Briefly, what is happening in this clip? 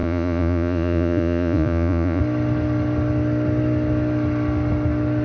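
Speedboat engine running steadily at constant speed while towing, a steady drone holding one pitch.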